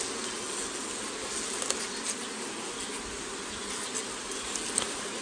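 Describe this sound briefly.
Carniolan honeybees from an open hive buzzing in a steady hum, with a few light clicks as the wooden frames are handled.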